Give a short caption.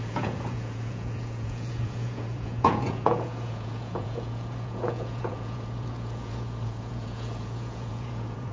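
Diced bacon, onion and green pepper sizzling in a small frying pan over a gas flame, with a utensil stirring and scraping the food and now and then knocking against the pan.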